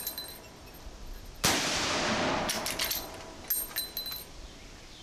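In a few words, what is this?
rifle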